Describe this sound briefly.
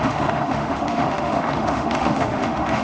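Pot of pig's trotters and aubergine simmering on the stove: a steady hiss with small bubbling crackles.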